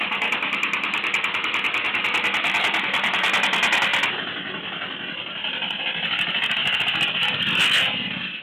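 Engine of a motorized three-wheeled cargo tricycle running with a rapid pulsing beat as it drives past, loudest about four seconds in. It dips, surges again near eight seconds, then fades as the tricycle pulls away.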